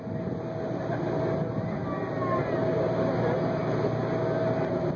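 Vehicle engine running steadily, with a constant hum over a low mechanical rumble.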